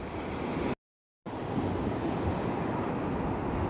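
Surf washing up a sand beach in a steady rush, with wind buffeting the microphone. The sound drops out completely for about half a second, about a second in.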